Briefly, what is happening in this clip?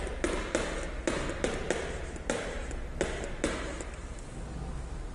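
Stylus tapping and clicking on a tablet screen as words are handwritten.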